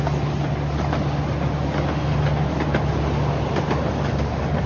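Small park train running along its track: a steady low hum with scattered clicks from the wheels on the rails.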